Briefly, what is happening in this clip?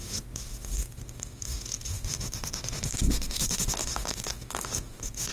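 Close-miked ASMR handling sounds.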